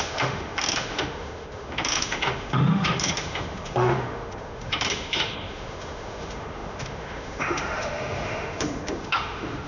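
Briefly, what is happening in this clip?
Wrenches working the steel nuts and bolts of a rubber bump stop on a truck's frame rail: a string of irregular metallic clicks and clinks from the wrench and the bolts, some ringing briefly.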